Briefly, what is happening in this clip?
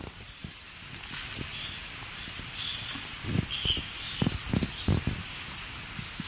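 Forest insects, cricket-like, keeping up one unbroken high-pitched trill, with shorter chirps from other insects repeating underneath.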